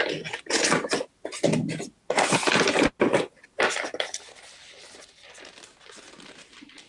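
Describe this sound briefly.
Paper pages being leafed through.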